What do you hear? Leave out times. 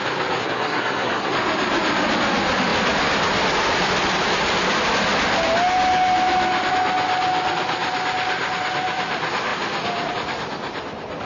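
OO-gauge model steam train running along the track towards the microphone and past it.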